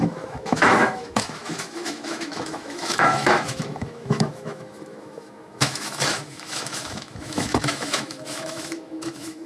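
Hands rolling and patting a piece of bread dough into a loaf shape on a floured sheet: soft irregular rustling and pressing, with a couple of sharp knocks.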